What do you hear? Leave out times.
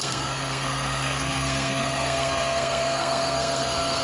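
Battery-powered (AA) Pusheen mini desk vacuum running steadily with a motor hum and whine while it is pushed over a wooden tabletop.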